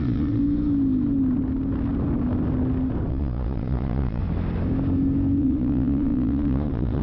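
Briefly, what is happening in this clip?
Sport motorcycle engine running under way, its note rising and falling with the throttle, buried in heavy wind buffeting on the microphone at road speed.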